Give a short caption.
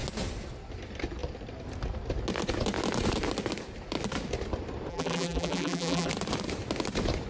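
Aerial fireworks display going off: a dense, unbroken barrage of shell bursts, many sharp bangs and pops overlapping one after another.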